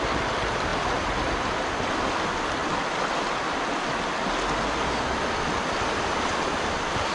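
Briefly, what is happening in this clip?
A large, fast-flowing stream rushing steadily.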